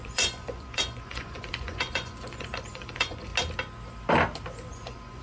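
Irregular metal clicks and clanks as a grinder wheel and its mounting hardware are handled against the steel frame of a blade sharpener, with two louder knocks, about half a second in and about four seconds in.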